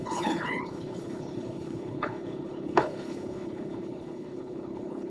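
Cola poured from a plastic bottle into a stainless steel tumbler over a steady low hum, with a sharp clink about three seconds in and a lighter click just before it.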